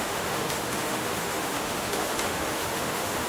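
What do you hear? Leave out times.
Steady rain falling: an even hiss of many small drop hits that keeps the same level throughout.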